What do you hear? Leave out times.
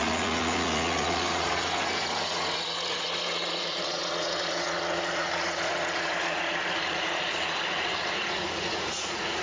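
Heavy diesel trucks running slowly past one after another, a steady engine drone whose pitch shifts slowly as they pass.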